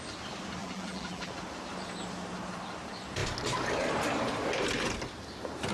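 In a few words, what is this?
van door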